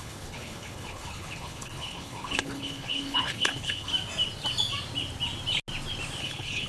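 Backyard chickens calling: a rapid run of short, high chirping notes that starts about one and a half seconds in and carries on, with a few sharp clicks over it.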